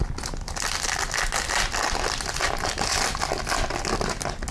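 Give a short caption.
Shiny foil wrapper of an O-Pee-Chee Platinum hockey card pack crinkling and tearing as it is ripped open by hand.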